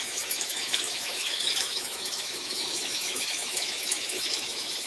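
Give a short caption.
Raw beef burger patties sizzling in vegetable oil on a flat griddle: a steady, fairly faint hiss flecked with small pops.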